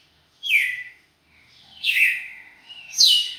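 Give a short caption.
Red-cowled cardinal (galo-de-campina) singing.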